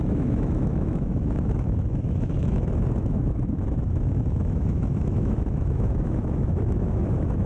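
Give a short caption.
Cessna 150's four-cylinder engine and propeller at takeoff power during the ground roll.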